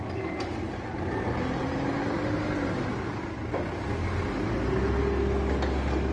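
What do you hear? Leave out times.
Forklift engine running and revving.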